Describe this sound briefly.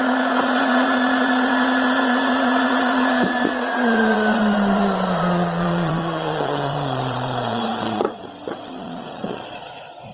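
A 1977 Hitachi power tool's brushed electric motor switched on, spinning up to a steady high whine.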